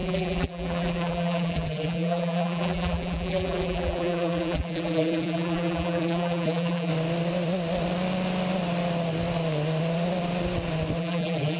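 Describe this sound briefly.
350 QX quadcopter's motors and propellers whining steadily in flight, heard close up from its onboard camera, the pitch wavering slightly up and down.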